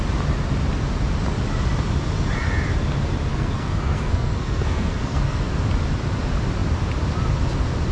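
Steady low rumble of outdoor city background noise, with one short bird call about two and a half seconds in and a few faint chirps after it.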